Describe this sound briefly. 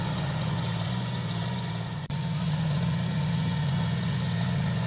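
John Deere 5045D tractor's three-cylinder diesel engine running steadily as it pulls a tine cultivator through wet paddy soil.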